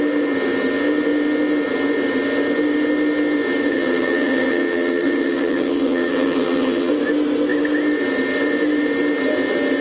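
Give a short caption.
RC hydraulic excavator's pump running with a steady electric whine, and a higher whine that comes and goes several times as the hydraulic functions are worked.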